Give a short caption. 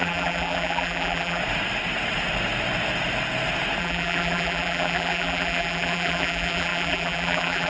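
A vehicle driving at speed along a highway, heard mostly as a steady rush of wind and tyre noise on a low front-mounted action camera.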